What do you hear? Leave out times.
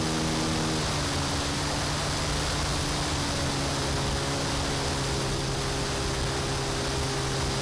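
Model airplane engine and propeller heard up close from an onboard camera, with a rush of wind noise.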